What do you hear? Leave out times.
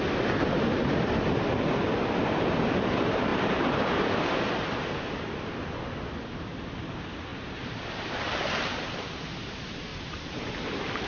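Storm surf at high tide breaking and washing up the beach, a rushing noise that swells and eases in long surges.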